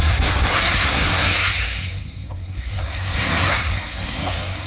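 Wind rumbling steadily on the microphone, with the hiss of small waves washing onto the shoreline swelling and fading a few times.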